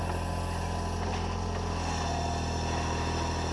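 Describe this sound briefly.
Takeuchi TB014 mini excavator's diesel engine running steadily as it works its hydraulics, heard up close from on the machine.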